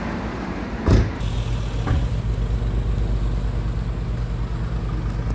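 Steady low hum of an idling engine, with a thump about half a second in and a fainter one a second later.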